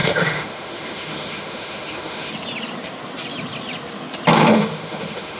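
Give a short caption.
A dog, pestered by a goat, gives two short, loud barks.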